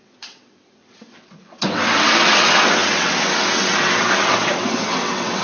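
Upright vacuum cleaner switched on about one and a half seconds in, starting suddenly and then running steadily. Two short knocks come before it starts.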